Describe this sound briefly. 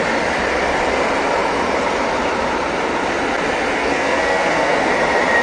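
Intermodal freight train of tank-container and semitrailer wagons rolling past.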